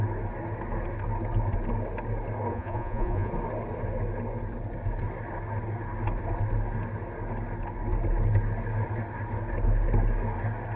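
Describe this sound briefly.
Steady low rumble of a 7½-inch-gauge ride-on miniature railway caboose rolling along the track, swelling and easing, with occasional sharp clicks from the wheels and rails.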